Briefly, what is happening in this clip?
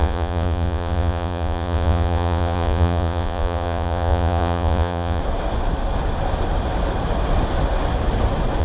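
A car driving along a road: a steady mix of tyre, engine and road noise, with no separate events.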